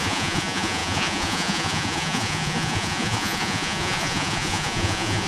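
Waterfall rushing: a steady, even roar of falling water that does not change.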